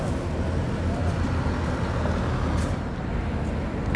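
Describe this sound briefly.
Road traffic.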